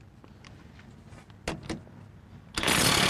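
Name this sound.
impact wrench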